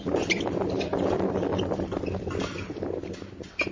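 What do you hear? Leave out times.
Tennis balls struck by rackets in a doubles rally: a run of sharp pops at uneven intervals, mixed with footsteps on the hard court. Players' voices call out several times, and stretches of low wind rumble sit on the microphone.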